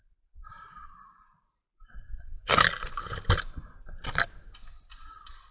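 Leafy branches and twigs rustling and cracking close to the microphone as someone pushes through dense undergrowth. It is faint at first, then about two and a half seconds in comes a run of loud, sharp crackles.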